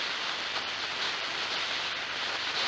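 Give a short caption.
Steady rushing wind and road noise from a vehicle travelling along the road, with a faint low engine hum underneath.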